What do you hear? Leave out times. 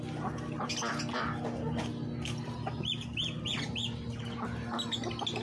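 Farmyard chickens clucking and calling.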